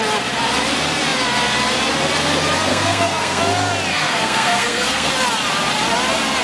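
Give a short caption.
Ford Transit van's engine revving up and down in slow rising and falling swells as the van struggles for grip on an icy, snow-covered road while it is pushed.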